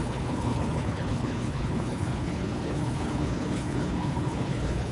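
Steady background noise of a supermarket aisle lined with freezer cases: a constant low rumble and hiss with a faint steady hum, no single event standing out.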